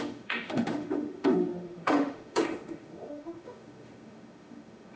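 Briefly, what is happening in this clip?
Pool shot: the cue tip strikes the cue ball.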